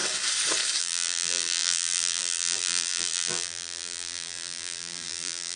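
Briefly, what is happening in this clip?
Chopped mushrooms frying and sizzling in a tiny metal wok, with the wooden spatula scraping and tapping the pan as they are stirred.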